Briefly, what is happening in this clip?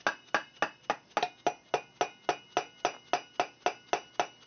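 Steel front axle knocking in the hub of a motorcycle front wheel as it is worked by hand through the freshly fitted wheel bearings to check the fit.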